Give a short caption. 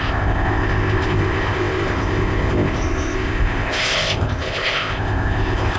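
Bells 4000 firewood processor running under load, heard from inside its cab: a steady engine and hydraulic drone.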